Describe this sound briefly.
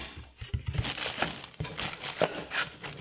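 Clear plastic packaging crinkling and rustling as hands unwrap items in a cardboard box, with irregular crackles and light knocks.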